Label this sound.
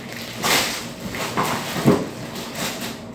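plastic bag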